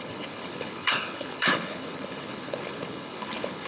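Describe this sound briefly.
Silicone spatula stirring grated cucumber with oil and vinegar in a stainless steel bowl: a run of quick clicks and scrapes, with several louder knocks of the spatula against the bowl.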